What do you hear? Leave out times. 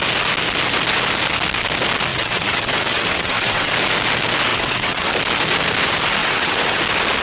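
Heavy wind rush on the microphone of a camera riding on a moving motorcycle, over the steady drone of the motorcycle's engine at cruising speed.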